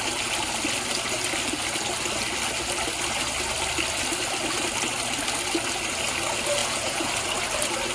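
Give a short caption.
Koi pond water trickling and splashing in a steady, unbroken flow.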